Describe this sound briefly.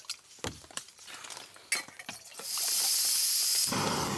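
Heavy rain: drops pattering on the tarp overhead as scattered sharp taps.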